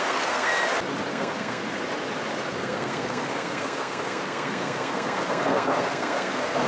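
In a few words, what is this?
rain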